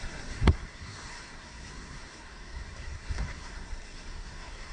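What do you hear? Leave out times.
Whitewater rapids rushing and splashing around a kayak as it is paddled through, with low wind rumble on the microphone. A few sharp knocks stand out.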